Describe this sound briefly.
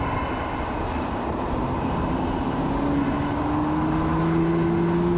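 BMW F80 M3's twin-turbo straight-six driving through an M Performance titanium exhaust.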